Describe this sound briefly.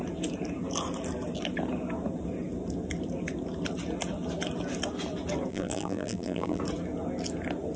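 A Chihuahua chewing and licking soft wet food from a hand.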